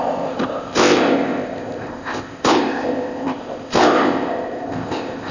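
Tennis rally: a ball struck back and forth with rackets, four sharp hits about a second and a half apart, the loudest two about a second in and near three quarters through, with lighter ball bounces between. Each shot echoes around the large indoor tennis hall.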